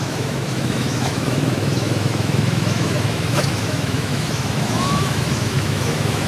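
Short high chirps repeating roughly once a second over a steady low rumble, with a single click about halfway through.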